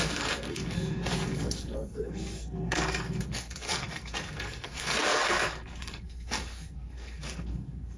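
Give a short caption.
Small plastic bottle stoppers and caps poured from a plastic bag into a plastic storage drawer.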